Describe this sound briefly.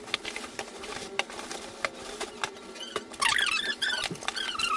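Bubble wrap crinkling and crackling as it is handled and pulled off glass bottles.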